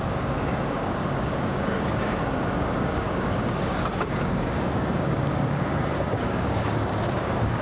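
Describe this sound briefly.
Steady road and wind noise inside the cabin of a 1965 VW Beetle converted to 96-volt DC electric drive, cruising at highway speed with no engine running.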